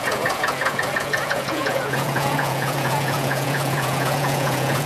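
Vintage tractor engine running with a rapid, even knocking beat that fades away about two seconds in as the tractor passes, while a steady engine hum carries on.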